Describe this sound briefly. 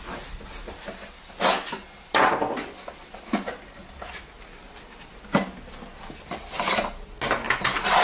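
Scattered knocks and clatters of kitchen tools being handled on a wooden cutting board: a kitchen knife set down and a stainless pineapple corer-slicer taken from its box and placed on the pineapple.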